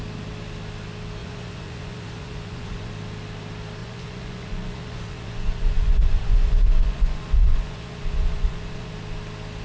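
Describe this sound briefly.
Steady low electrical hum and hiss of room tone.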